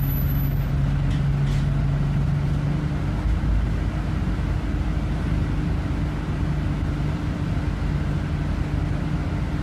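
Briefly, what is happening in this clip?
Scania OmniCity city bus engine running at low revs, heard from inside the passenger cabin while the bus stands and creeps in traffic.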